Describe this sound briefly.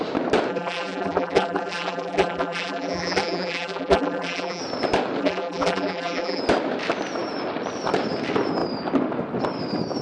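New Year's Eve fireworks and firecrackers going off all around: a continuous crackle with frequent sharp bangs.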